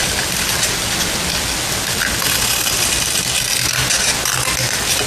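Scissors cutting black cardstock: a few short, faint snips and paper scrapes about three and a half to four and a half seconds in, with light paper handling around them.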